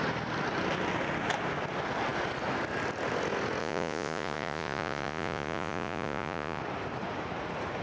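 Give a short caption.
Steady road traffic noise on a busy city street, mostly motorbike engines humming.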